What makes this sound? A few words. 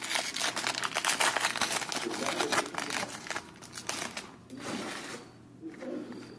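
plastic wrapper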